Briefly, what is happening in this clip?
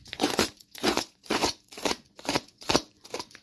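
Clear plastic film and red bubble wrap being torn open and crinkled by hand: a dense, irregular run of sharp crackles and rustles.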